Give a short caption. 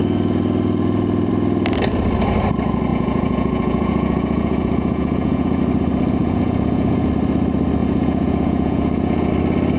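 Victory High-Ball's V-twin engine running under way, heard close up from the handlebar, its note rising and falling several times with speed and gear changes.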